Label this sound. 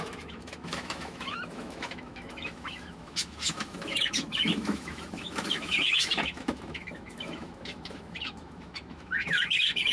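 pet bird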